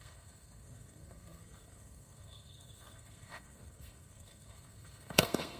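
Low open-air background, then near the end a single sharp crack of a cricket bat striking the ball.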